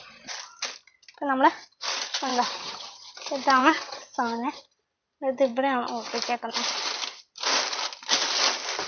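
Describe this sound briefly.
Plastic food wrappers and bags crinkling as hands rummage through a bin of rubbish, in several bursts.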